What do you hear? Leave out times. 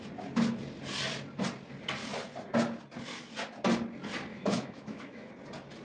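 Steel trowel scraping and tapping as drywall joint compound is worked, with scattered clicks and knocks.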